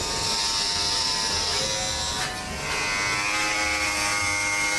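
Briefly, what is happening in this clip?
Handheld electric pet hair clipper buzzing as it trims a long-haired cat's fur.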